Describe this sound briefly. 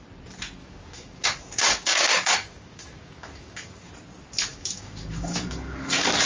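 Plastic bag crinkling as tape is pulled off its roll and wound around the bag's neck, in short, irregular rustles and rips.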